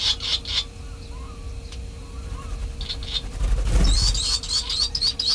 barn swallow nest ... open mic ... recorded in the vestibule of the volunteers hut called Tammy Noddy ... something to do with a Scottish moth ..? nest was over the water butt ... cassette to open reel to sdhc card ... bird calls from ... redshank ... linnet ... curlew ... common tern ... sandwich tern ... any amount of background noise ...